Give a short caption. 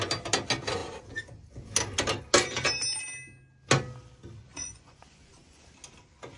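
Irregular metallic clicks, scrapes and rattles of a wrench and fittings at a gas boiler's pilot burner assembly, as the pilot gas tubing and thermocouple are loosened and the burner is worked free.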